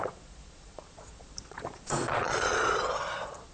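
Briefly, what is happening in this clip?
Close-miked chewing of boiled whelk meat, wet mouth noises with many small clicks as the meat is picked from the shells.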